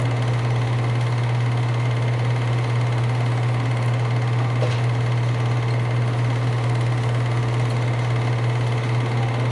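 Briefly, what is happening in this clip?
Home-movie projector running steadily: an unbroken mechanical whirr over a strong low hum, with no change in speed.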